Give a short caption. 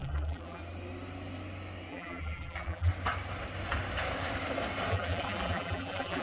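Heavy construction vehicle's diesel engine running steadily with a low hum.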